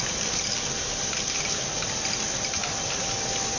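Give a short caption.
Many LEGO Great Ball Contraption modules running at once: a dense, steady clatter of plastic Technic gears and lifting mechanisms with small plastic balls rattling through them, over a steady high whine.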